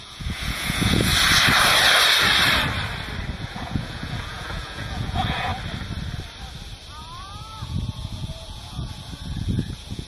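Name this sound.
rocket launch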